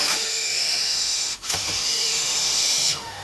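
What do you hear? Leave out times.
Pioneer CLD-2950 LaserDisc player's mechanism running.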